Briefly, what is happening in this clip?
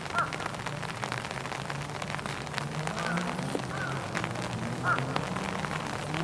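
Indistinct, distant voices murmuring, with a few short bird calls scattered through and light rain ticking.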